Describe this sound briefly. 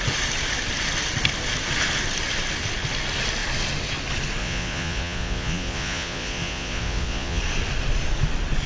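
Water rushing and hissing along the hull of a sailing yacht under way, with wind on the microphone.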